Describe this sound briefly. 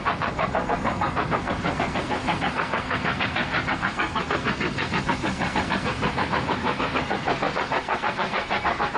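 GWR 'Hall' class two-cylinder 4-6-0 steam locomotive working a passenger train, its exhaust beating in a rapid, even rhythm.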